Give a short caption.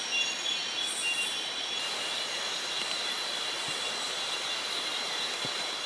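Nocturnal rainforest insect chorus: several steady, high-pitched buzzing and trilling tones that hold throughout.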